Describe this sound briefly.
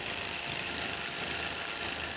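Biax electric power scraper running steadily, its blade chattering in rapid strokes across the cast-iron dovetail of the cross slide. This is step scraping: repeated passes to marked lines to take down the high end of the slide.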